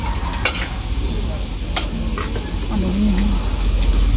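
Spoons clinking and scraping against metal bowls and plates as people eat, with a few sharp clinks, the clearest about two seconds in.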